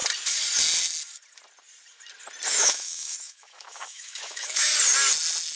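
Cordless DeWalt drill/driver boring pocket holes into a wooden board through a Kreg pocket-hole jig, in three short bursts of about a second each. The motor's whine bends in pitch as the stepped bit cuts in.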